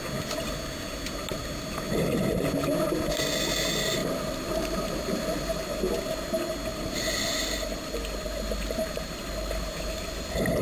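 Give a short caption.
Scuba diver breathing through a regulator, heard through an underwater camera housing.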